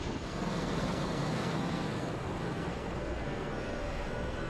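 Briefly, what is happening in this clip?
Twin-engine rescue helicopter running on the ground with its rotor turning: a steady, loud rush of rotor and turbine noise with a faint high whine.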